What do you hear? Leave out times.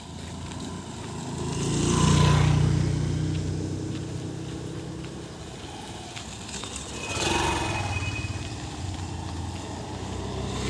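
Motor scooters and motorcycles passing along a narrow lane one at a time.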